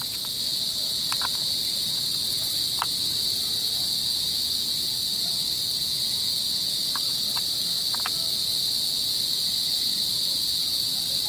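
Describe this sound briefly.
Dusk insect chorus: a steady, unbroken high-pitched shrilling of many insects, with several layers at different pitches.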